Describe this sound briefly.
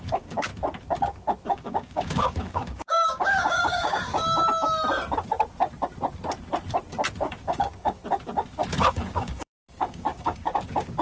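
Ducklings peeping rapidly and steadily, with a few longer rising-and-falling calls among them.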